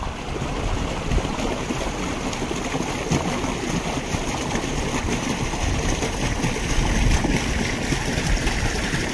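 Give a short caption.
A brook of running water babbling steadily.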